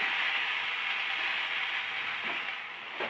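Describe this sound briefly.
Food stir-frying in a nonstick pan, with a wooden spatula knocking and scraping against the pan a few times.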